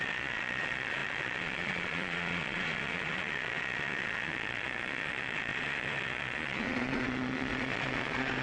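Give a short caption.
RC plane motor and propeller heard from a camera mounted right behind the propeller.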